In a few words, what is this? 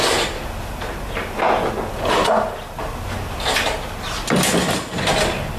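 lawn mower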